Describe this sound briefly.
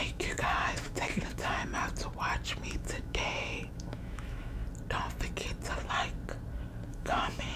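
A person whispering in short phrases with pauses between them, with a few small sharp clicks.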